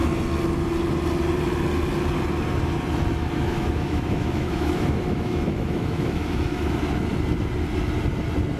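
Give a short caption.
Diesel engines of a Caterpillar 12K motor grader and a Caterpillar CS533 single-drum soil compactor running as they work.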